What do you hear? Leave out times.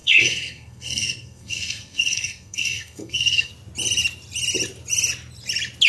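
Budgerigars chirping.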